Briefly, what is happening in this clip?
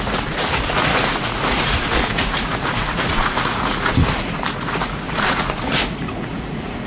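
Several dogs' claws clicking and shuffling on a vinyl floor in scattered light ticks.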